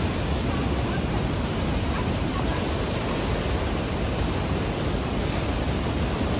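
Bridal Veil Falls at Niagara pouring onto the rocks close by: a loud, steady rush of falling water that never lets up.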